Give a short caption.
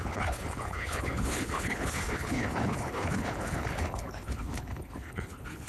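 Dogs panting close by, with rustling and small clicks as a backpack is handled.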